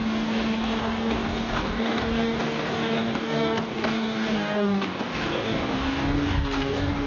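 Glastron MX 175 speedboat with its Volvo Penta 4.3-litre V6 stern-drive engine running at speed past on the water. The engine note dips about five seconds in, then steadies; wind rumbles on the microphone.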